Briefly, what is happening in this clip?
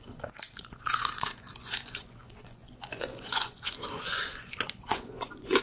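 Close-miked biting and chewing of crispy seasoned fried chicken, with many sharp crunches and crackles of the coating.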